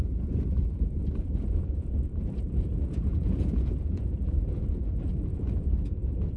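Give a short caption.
Car driving on a gravel road.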